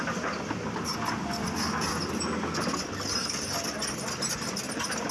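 Volvo excavator's diesel engine running steadily, a continuous loud mechanical rumble.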